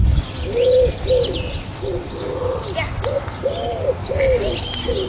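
Doves cooing, a string of short rounded coos repeated over and over, with small birds chirping higher up. A thump right at the start.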